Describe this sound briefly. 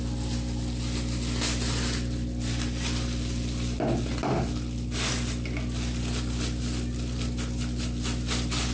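Knife and fork clicking and scraping on a plate.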